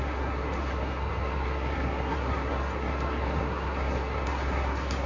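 Steady low hum and hiss in the room, with faint, scattered rustles of paper as a note and envelope are unfolded and handled.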